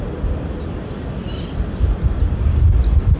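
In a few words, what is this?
bird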